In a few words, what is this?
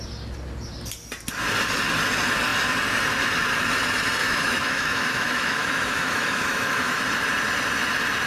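gas torch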